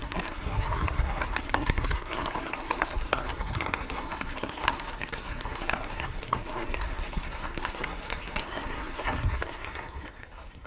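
Mountain bike tyres rolling over a gravel track, a dense crackle of small stones with wind rumble on the microphone. About ten seconds in it turns quieter as the bike rolls onto paving.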